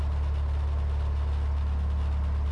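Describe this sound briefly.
Cessna 152's four-cylinder Lycoming O-235 engine and propeller running steadily on the ground, a constant low drone heard inside the cockpit.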